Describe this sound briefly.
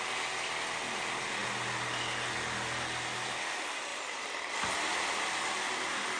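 Reciprocating saw with a high-carbon-steel (HCS) blade cutting through a board with nails in it, running steadily.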